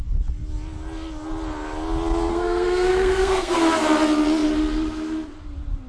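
Racing car passing at speed: the engine note grows louder and climbs slightly as the car approaches. It is loudest about three and a half seconds in, where the pitch drops as the car goes by, then fades away.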